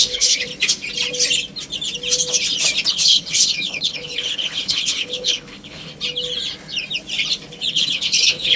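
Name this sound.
chick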